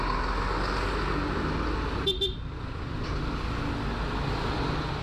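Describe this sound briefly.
Yamaha scooter engine running while riding through street traffic, with road and wind noise on the mic.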